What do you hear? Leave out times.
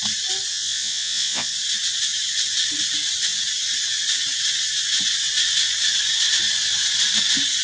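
A steady, high-pitched chorus of insects buzzing without pause.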